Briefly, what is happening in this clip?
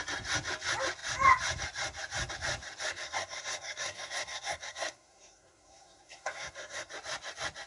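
A carrot grated on a flat hand-held metal grater.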